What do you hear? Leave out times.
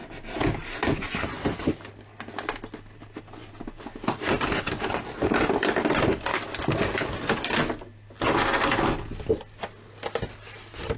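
A cardboard window box being opened by hand and its clear plastic blister tray pulled out: irregular rustling, scraping and crinkling of cardboard and thin plastic.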